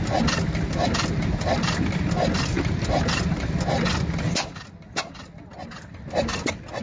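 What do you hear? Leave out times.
6 hp Witte sideshaft hit-and-miss engine running, with a steady train of regular firing beats and clicking from its valve and igniter gear.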